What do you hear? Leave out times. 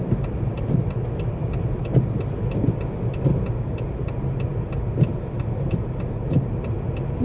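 A 2023 Jeep Compass e-Hybrid, with a 1.5-litre four-cylinder mild-hybrid petrol engine, driving with a steady low rumble of engine and tyres. Faint light ticks run over it at a fairly even pace.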